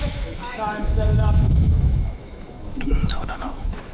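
A man's voice calling out in one long held shout over a low rumble, with a sharp click about three seconds in.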